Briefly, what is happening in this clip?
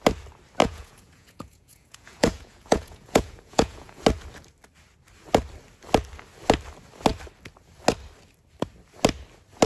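Batoning.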